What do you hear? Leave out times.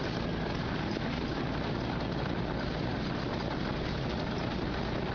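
Off-road buggy driving over a rough desert trail: its engine runs without a break under a loud, steady wash of wind and trail noise on the onboard microphone.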